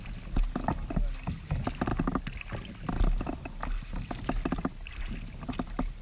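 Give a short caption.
Kayak paddle strokes on calm river water.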